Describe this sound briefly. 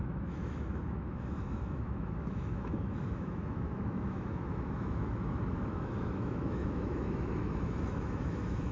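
Slow-moving Union Pacific freight train rolling past, a steady, even rumble with scattered light clicks.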